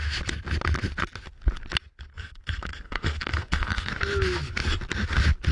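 Rough, irregular scraping and rustling with uneven knocks, made by clothing or a helmet rubbing against a head-mounted camera and its microphone.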